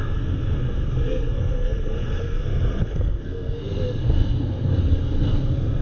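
Enduro motorcycle engine running hard on a dirt trail, its revs rising and falling with the throttle, easing off briefly a little past halfway before pulling again.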